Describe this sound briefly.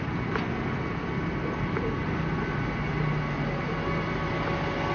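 Steady in-car traffic noise while creeping in slow city traffic: a low engine hum under an even wash of road and traffic noise.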